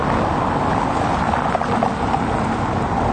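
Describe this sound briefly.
Steady noise of city street traffic, heavily mixed with wind buffeting the microphone.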